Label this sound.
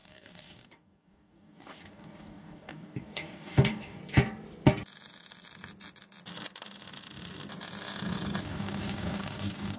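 MIG welder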